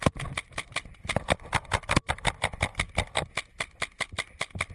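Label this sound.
paintball marker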